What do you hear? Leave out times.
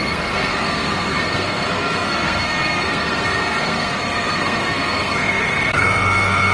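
MH-139 Grey Wolf helicopter (twin PT6C turboshafts) running with its rotor turning.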